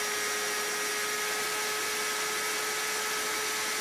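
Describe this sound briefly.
Kawasaki sport bike engine running at high revs at full autobahn speed, under heavy wind rush.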